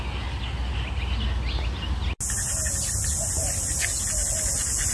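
Outdoor yard ambience with small birds chirping in short, repeated calls. After an abrupt cut about two seconds in, a steady high-pitched hiss takes over, with faint chirps beneath it.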